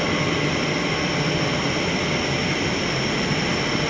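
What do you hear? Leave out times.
Large-diameter PVC pipe extrusion line running: a steady dense machine noise with a constant high whine, a lower hum that comes and goes, and a few faint clicks.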